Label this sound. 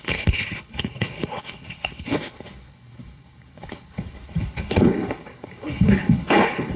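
handling noise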